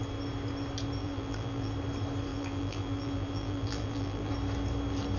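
Steel knife and fork cutting steak on a ceramic plate: a few sharp, scattered clicks of metal on the plate over a steady air-conditioner hum.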